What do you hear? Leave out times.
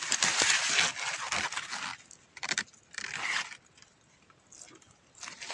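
Fig leaves rustling and brushing against each other as a hand reaches into the tree to pick figs. The rustling comes in uneven bursts.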